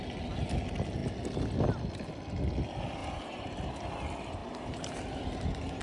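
Simulated V8 engine sound from the sound units of 1/10-scale Traxxas TRX-4 RC crawlers, a low, uneven burble as the trucks crawl over river stones.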